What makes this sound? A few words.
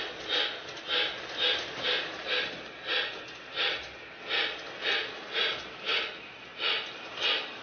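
model train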